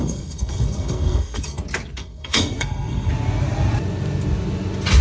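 Someone climbing into the cab of an old truck, with rustling, knocks and one sharp knock about two and a half seconds in. Near the end the engine is cranked and starts.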